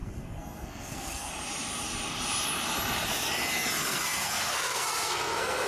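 Radio-controlled model jet taking off and flying past: a high-pitched engine whine swells over the first few seconds, is loudest as the plane passes low, and eases a little as it climbs away.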